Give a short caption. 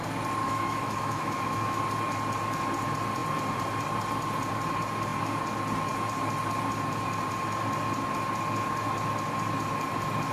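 Ward 3A capstan lathe running as its turret-held twist drill bores a deep hole for a bush under flowing coolant.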